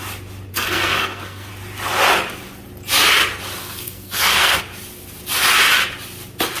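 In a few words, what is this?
stirring cereal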